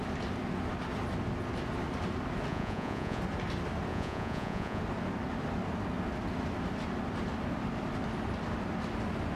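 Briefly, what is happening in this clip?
Inside a 1990 Flxible Metro bus under way: its Detroit Diesel 6V92TA two-stroke V6 diesel runs steadily under load over loud road and tyre noise. Sharp knocks and rattles from the body come now and then on a bouncy ride.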